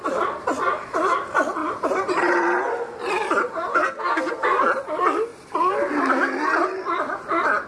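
A crowd of California sea lions hauled out close together, many calling over one another in a continuous chorus of barks and grunts, with a short lull about five and a half seconds in.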